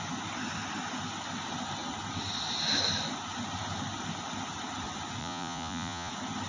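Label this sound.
background noise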